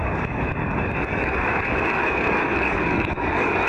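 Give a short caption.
Jet engines of the US Air Force Thunderbirds' F-16 Fighting Falcons flying over in formation.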